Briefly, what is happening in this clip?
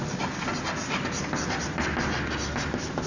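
Chalk writing on a chalkboard: faint, irregular taps and scrapes as the chalk strokes out letters.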